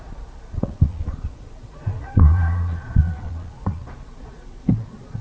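Scattered knocks and bumps, about seven of them, irregularly spaced. The loudest comes about two and a half seconds in and is followed by a low rumble for close to a second.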